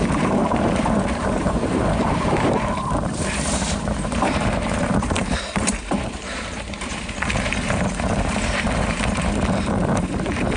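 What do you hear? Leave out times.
Wind buffeting the microphone over the rattle and rumble of a Specialized Rockhopper Comp mountain bike's tyres and frame on a rough dirt trail during a fast descent.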